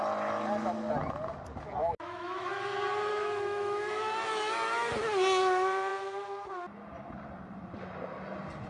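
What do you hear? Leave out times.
Competition rally cars driven hard up a twisting mountain road, one after another, their engines revving high, dropping off into the bends and climbing again as they accelerate out.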